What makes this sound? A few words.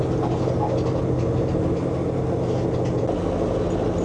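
ship engine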